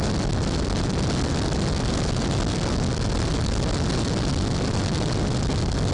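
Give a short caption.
An MGB's four-cylinder engine running hard at racing speed, heard from the open cockpit with wind rush over the microphone.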